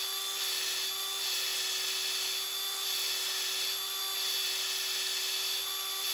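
Electric drill running at a steady speed, spinning a sump bolt clamped in its chuck against a wire brush to scour old sealant out of the threads. Its motor whine holds one pitch over a scraping hiss.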